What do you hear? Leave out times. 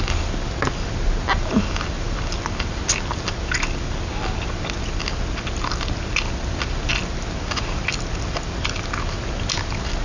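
Close-up chewing of beef bulgogi gimbap, with its rice, seaweed and crunchy vegetables: quiet, with frequent short crisp clicks and crunches at irregular intervals.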